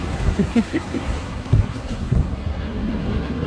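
Strong wind buffeting the microphone and the sea rushing against a sailing yacht's hull in rough, windy conditions, with uneven gusty thumps.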